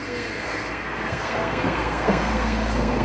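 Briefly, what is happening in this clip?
A glass-paned wooden shop door being opened.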